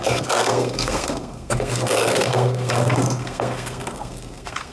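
Velcro straps ripping open and the airsoft rifle scraping and knocking against its cardboard box as it is lifted out: a few rasping tears in the first three seconds and a couple of sharp knocks.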